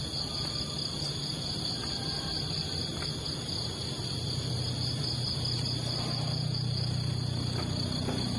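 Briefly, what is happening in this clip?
Insect chorus: a steady, high-pitched, finely pulsing trill.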